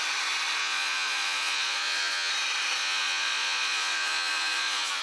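Handheld electric heat gun blowing hot air to shrink heat-shrink tubing over soldered connector joints, with a steady fan-motor hum under the rush of air. About five seconds in it is switched off and the fan winds down, its hum falling in pitch.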